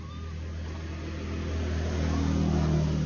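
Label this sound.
vehicle engine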